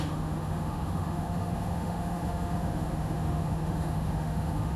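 XCMG QY25K5A truck crane's engine and hydraulics running steadily with a low, even hum. A short hiss comes just after the start.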